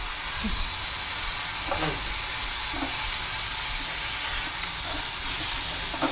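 Onions, green chillies and dal frying in oil in a kadai with a steady sizzle, as boiled potatoes and salt go into the pan. In the second half a spatula stirs the mixture.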